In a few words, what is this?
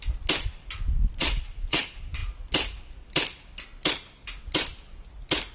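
airsoft gun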